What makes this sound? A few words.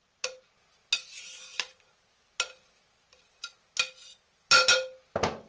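spoon and crock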